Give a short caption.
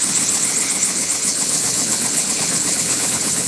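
Bell UH-1 Huey helicopter on the ground running up.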